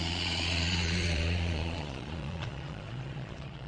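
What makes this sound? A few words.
car engine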